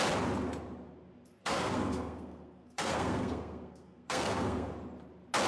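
Five 9mm pistol shots from a Glock 43X fired one-handed, evenly paced about 1.3 seconds apart. Each shot has a long echoing tail in the indoor range.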